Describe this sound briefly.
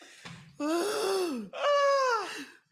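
A woman laughing hard.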